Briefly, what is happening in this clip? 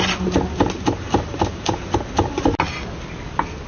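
Cleaver chopping garlic cloves and red chilies on a wooden cutting board.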